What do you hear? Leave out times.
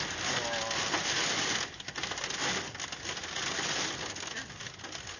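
Torrential storm rain lashing the roof and windscreen of a car, heard from inside the car as a loud, dense roar.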